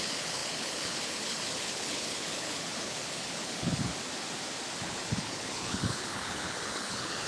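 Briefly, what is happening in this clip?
Waterfall rushing steadily into a pool: loud, even noise of falling water. A few brief low thumps break through.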